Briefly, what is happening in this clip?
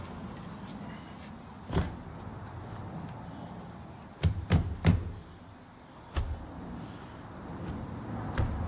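Footsteps over dirt and loose wooden boards.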